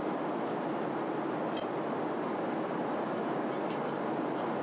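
Steady rushing hum of a Boeing 777 airliner cabin in flight, constant in level, with a few faint light clicks.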